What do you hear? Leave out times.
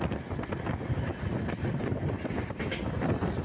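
Moving passenger train heard from an open window or door: a steady loud rumble of wheels on the rails with a few sharp clacks now and then.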